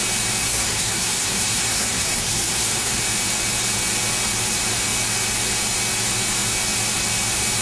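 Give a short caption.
Steady, loud hiss with a low electrical hum and a few faint steady whine tones, never changing: the noise of an open recording input with no one speaking.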